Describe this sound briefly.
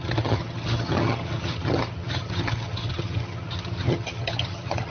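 Crisp crackers (kerupuk) being bitten and chewed.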